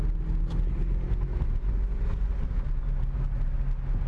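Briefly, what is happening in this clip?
Car driving at road speed heard from inside the cabin: a steady low rumble of engine, tyres and wind.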